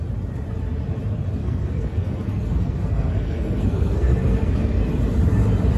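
Double-stack container well cars of a fast freight train rushing past, a steady rumble of steel wheels on rail that grows gradually louder.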